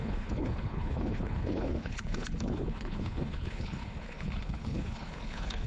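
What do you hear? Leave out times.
Wind rushing over the microphone and knobbly mountain bike tyres rolling over a gravel trail.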